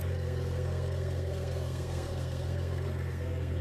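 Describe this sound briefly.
BMW N55 turbocharged straight-six idling steadily, freshly rebuilt with an upgraded turbo, running without knocking.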